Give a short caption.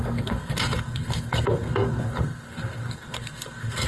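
Scattered light clicks and taps of small hand work on wire: LED leads and a copper wire being handled and touched with a soldering iron tip while soldering, over a faint low hum.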